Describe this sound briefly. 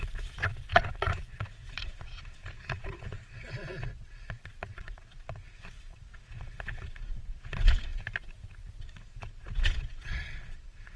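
Dry leaves and twigs crunching and crackling irregularly as the rider and dirt bike move through deep leaf litter, with scattered knocks and a low rumble of wind on the mic.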